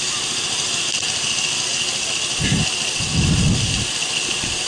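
A single faint, sharp crack of a cricket bat striking a tennis ball about a second in, over a steady high hiss. Faint low sounds come and go near the middle.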